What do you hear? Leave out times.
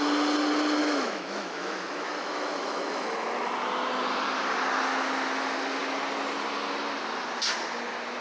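Passenger train hauled by two GE P42DC diesel-electric locomotives, sounding two long horn blasts as it approaches.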